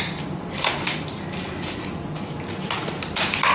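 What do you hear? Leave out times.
Examination gloves being pulled on and worked over the fingers: irregular rubbery snaps and rustles.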